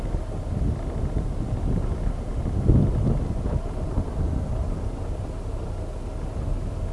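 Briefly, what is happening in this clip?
Honda NC 750X motorcycle's parallel-twin engine running at low speed, with tyre rumble over cobblestones.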